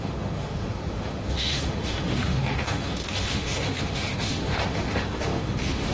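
Textbook pages being turned and handled: faint paper rustles, the clearest about one and a half seconds in, with a few small clicks and shuffles after.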